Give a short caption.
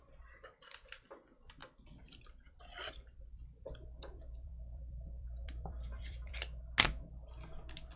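A foil trading-card pack being handled and torn open, its wrapper crinkling, while the cards inside slide and click against each other.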